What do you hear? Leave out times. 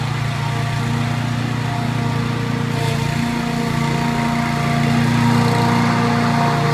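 Greenfield push mower's Briggs & Stratton 850 I/C single-cylinder engine running at a steady speed while mowing grass.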